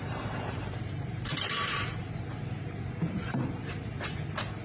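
Metal tongs clicking and clattering against a stainless steel pan of spaghetti in carbonara sauce as the pasta is tossed, with a short hiss-like burst about one and a half seconds in and a run of sharp clicks in the last couple of seconds.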